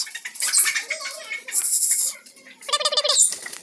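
Chickens being shooed across a concrete floor: scuffling and scraping noises, with a short loud squawk about three seconds in.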